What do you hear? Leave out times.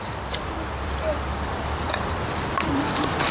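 Dry wooden kindling sticks clicking and knocking against each other and against a split spruce log as they are dropped and slotted into the gaps between its quarters.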